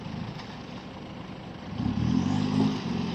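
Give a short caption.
Pickup truck engine revving in about seven repeated bursts, each rising and falling in pitch with lower idling between, as the truck tries to drive out of slippery mud where it is nearly stuck.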